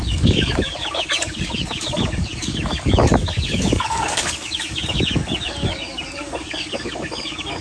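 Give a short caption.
A flock of chickens clucking while young chicks keep up a rapid, continuous peeping as they feed at a metal trough.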